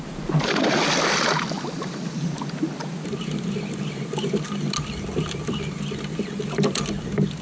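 A splash about half a second in as an almaco jack is released over the side of the kayak. After it come water lapping around the hull and a few light knocks.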